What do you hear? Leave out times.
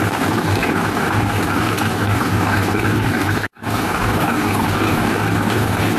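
Ramen broth boiling in a pan, a steady bubbling with a low steady hum underneath.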